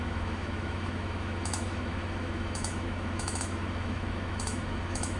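Light clicks from operating a computer, about six spread over a few seconds, one a quick pair like a double-click, over a faint steady low hum.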